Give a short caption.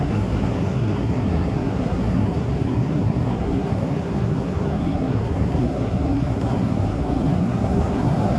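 Ocean surf washing onto a sandy beach as a steady rush, with wind on the microphone.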